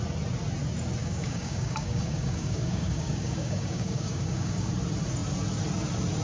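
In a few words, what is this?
traffic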